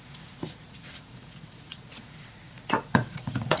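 A few light knocks and clicks of nail-stamping tools being handled on the work surface, bunched together about three seconds in, over a faint steady hum.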